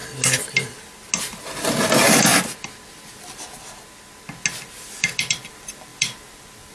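A metal paint can slid across a wooden workbench, a rough scraping rub lasting about a second and a half, followed later by a few light clicks from a small plastic bottle being handled.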